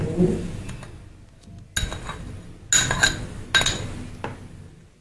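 Steel spoon clinking against a glass bowl while chopped ginger and garlic are spooned into the mix: a few soft handling sounds, then about six sharp, ringing clinks over a couple of seconds.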